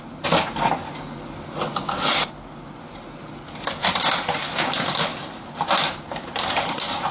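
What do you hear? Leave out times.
Kitchen knife chopping vegetables on a plastic cutting board.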